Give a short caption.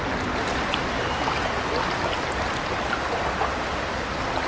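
Water trickling and splashing steadily, an even wash of small drips and ticks.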